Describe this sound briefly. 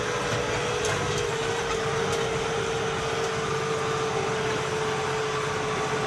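Fendt 312 tractor's diesel engine running steadily as the tractor drives.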